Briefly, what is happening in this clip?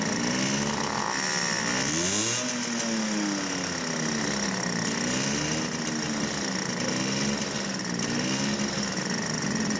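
Small two-stroke moped engines idling while standing still, the idle speed rising and falling unevenly.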